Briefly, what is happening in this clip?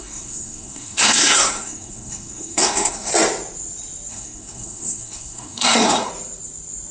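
A few scattered knocks and clicks of the aluminium pressure cooker being handled, over a faint steady high tone.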